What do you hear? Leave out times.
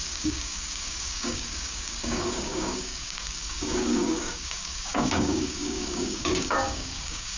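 Food sizzling steadily in a frying pan on a gas stove, while a metal ladle stirs and scrapes in a pot.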